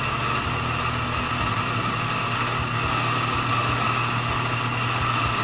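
Electric espresso grinder running steadily, grinding coffee into a portafilter held under its spout: a constant motor hum with a high whine over it.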